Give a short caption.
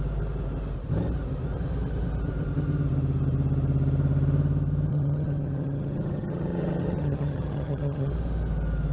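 1988 Honda VFR750 (RC24) V4 engine pulling the bike along the road after a carb sync.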